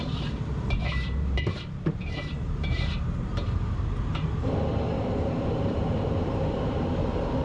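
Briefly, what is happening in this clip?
Metal ladle clinking sharply against a wok several times over the steady low rumble of a gas wok burner.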